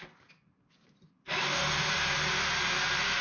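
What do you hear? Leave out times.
Corded electric drill boring holes into a solid ash workbench top, running in several spells with short breaks between them, some dying away and some cutting off suddenly.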